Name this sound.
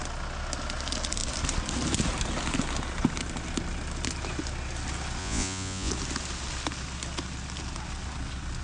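car engine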